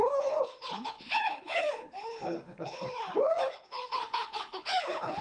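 A baby laughing, a long run of short, high-pitched belly laughs and giggles one after another.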